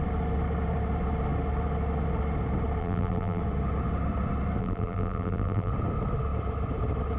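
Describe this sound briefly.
Motorcycle engine heard from on board while riding, running at a steady cruising speed with its pitch drifting slightly up and down.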